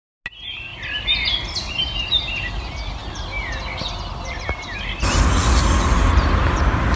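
Small birds chirping and singing, many short quick calls over a faint outdoor background. About four and a half seconds in, this gives way to a louder steady rushing noise with a low rumble, with a few chirps still faint behind it.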